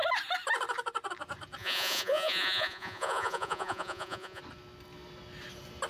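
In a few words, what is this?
laughter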